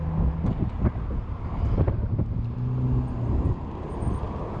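Car traffic passing close by on a street, with a vehicle's low engine hum that fades out about three and a half seconds in. Gusty wind rumbles on the microphone throughout.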